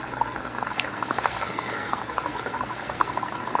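Dry ice bubbling in water in a small cauldron: a faint, steady stream of small pops and fizzing as the fog forms.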